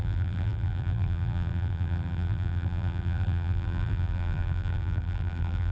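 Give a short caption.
Snowmobile engine running steadily while riding through deep powder, heard from on board, its pitch rising and falling several times as the throttle changes.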